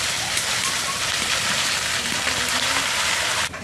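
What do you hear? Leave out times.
Food sizzling and crackling in hot oil.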